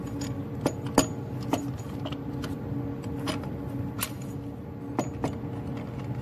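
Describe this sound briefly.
Several sharp metallic clicks and taps at irregular intervals, made as the steel pieces of an injector puller tool are handled and turned by hand. A steady low hum runs behind them.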